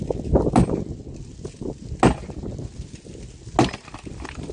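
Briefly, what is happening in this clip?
Axe chopping into a dead, weathered tree trunk at its roots.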